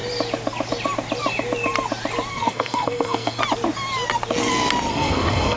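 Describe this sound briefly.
Puppies whining and whimpering softly as they play, in short faint calls over a quick patter of small ticks.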